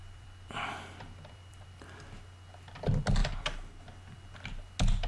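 Computer keyboard typing in short runs of keystrokes, a cluster a little after two and a half seconds in and another near the end, over a faint steady low hum.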